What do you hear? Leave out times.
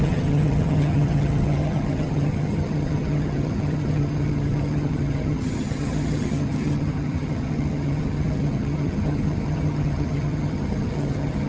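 Scania L94UB Wright Solar bus on the move, its diesel engine droning steadily.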